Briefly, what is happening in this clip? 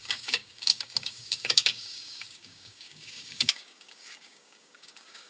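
Irregular clicks, clinks and light knocks of hand tools and metal engine parts being handled and fitted around the timing-belt end of a diesel engine.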